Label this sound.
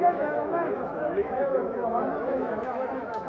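crowd chatter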